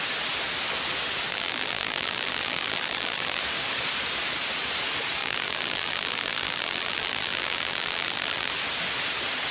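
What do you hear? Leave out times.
Waterfall pouring down a rock face into a pool: a steady, even rush of falling water that does not change.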